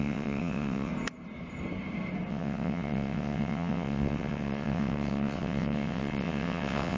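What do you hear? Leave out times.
Translohr rubber-tyred tram approaching and passing close by: a steady low hum from its electric drive, with scattered clicks as it runs along its guide rail.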